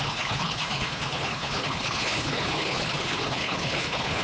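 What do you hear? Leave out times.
NSW 59 class 2-8-2 steam locomotive 5910 standing with steam hissing from its cylinder drain cocks, with a few sharp knocks.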